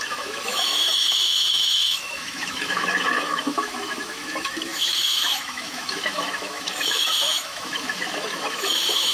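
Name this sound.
scuba bubbles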